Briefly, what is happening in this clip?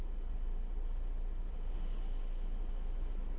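Semi truck's diesel engine idling, a steady low rumble heard inside the cab.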